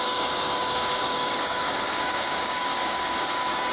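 Cooling fan of a Resanta SAI-280 welding inverter running with a steady rush of air, with a thin steady tone alongside. The inverter powers up now that its two suspected shorted power transistors are desoldered.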